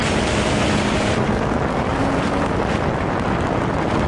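Steady wind noise rushing over the microphone of a camera mounted on a moving snowmobile, with a faint engine note underneath.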